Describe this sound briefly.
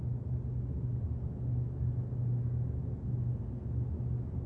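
A low, steady rumbling drone with a slowly pulsing level and almost nothing in the higher range.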